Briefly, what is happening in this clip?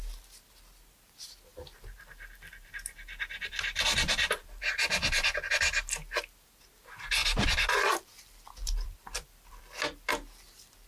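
Kitchen knife cutting and scraping live spoon worms on a wet wooden cutting board.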